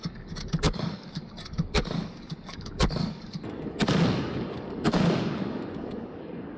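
Bolt-action rifle fired six times in quick succession, about one shot a second, with the bolt worked by hand between shots. Each report is followed by a long echo.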